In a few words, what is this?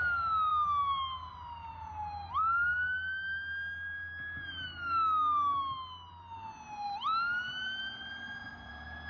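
ambulance siren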